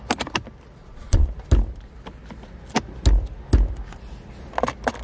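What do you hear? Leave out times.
Plastic shift-boot trim ring being worked and pressed down into a car's centre console around the manual shifter: a run of sharp plastic clicks and knocks, with several heavier thumps as it is pushed into place.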